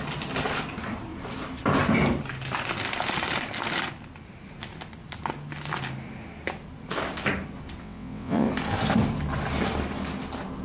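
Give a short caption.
Cardboard box flaps and card inserts being handled during an unboxing, with crinkling plastic packaging: irregular rustles and scrapes, broken by a few knocks.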